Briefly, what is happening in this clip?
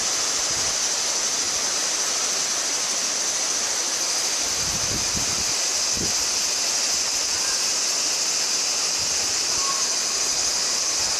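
Steady high-pitched chorus of insects.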